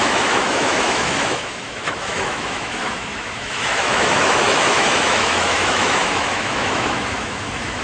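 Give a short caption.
Small waves breaking and washing up a sandy beach.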